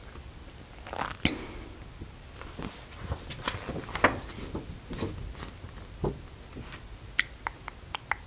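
Scattered soft clicks close to the microphone, then a quick, even run of ticks, about six a second, near the end: a computer mouse's scroll wheel being turned while searching.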